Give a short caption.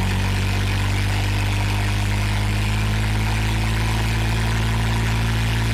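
Swaraj 963 FE tractor's diesel engine running hard under heavy load as it pulls two harrows.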